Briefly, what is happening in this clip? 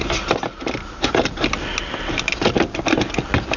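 Plastic centre-console trim of a Mini Cooper S R53 being handled and slotted back into place around the gear lever: irregular light clicks and knocks.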